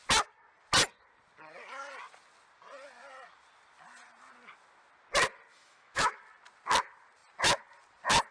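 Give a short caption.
Dog barking at a stick it is playing with.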